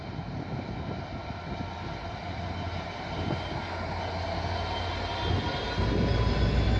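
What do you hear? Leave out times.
Class 66 diesel locomotive, with its two-stroke V12 engine, passing at close range while hauling hopper wagons.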